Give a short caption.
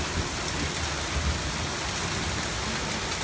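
Heavy thunderstorm rain pouring down in a steady, dense hiss.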